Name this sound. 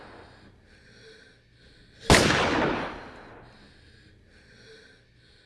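handgun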